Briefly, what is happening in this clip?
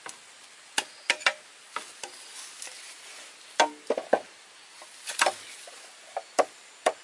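Machete blade striking and cutting into green bamboo poles.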